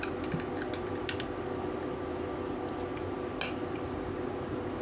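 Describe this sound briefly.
Small metal and plastic parts of a Tokyo Marui Hi-Capa airsoft pistol clicking and clinking at irregular moments as they are handled and fitted.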